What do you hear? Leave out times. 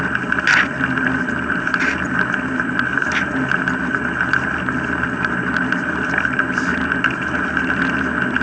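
Wheels of a dog-drawn rig rolling steadily over a tarmac path, with sharp clicks and knocks from the rig now and then.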